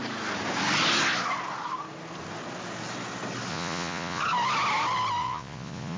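Ford Capri accelerating hard. There is a loud rushing burst about half a second in as it pulls away over gravel, then a tyre squeal lasting about a second past the middle, with the engine revving higher near the end.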